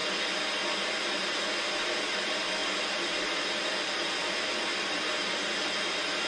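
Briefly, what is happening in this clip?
Static hiss of an old CRT television showing snow on an empty channel: a steady, unbroken white-noise hiss with little bass.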